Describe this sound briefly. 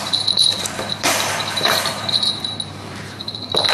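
A wire dog crate knocking and rattling as a mop is pushed against and through its bars and a toy poodle puppy scrambles after it. The sharp knocks come at irregular intervals, half a dozen or so.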